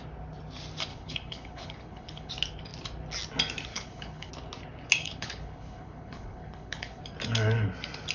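Cleaning rod with a paper patch scraping and clicking against a brass airsoft inner barrel: light, irregular metallic clicks and scrapes, with one sharper click about five seconds in.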